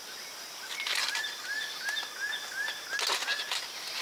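Small metallic clicks of a split key ring being worked onto the end hole of a bow saw blade, about a second in and twice around three seconds in. Behind them a bird repeats a short arched chirp about three times a second for a couple of seconds.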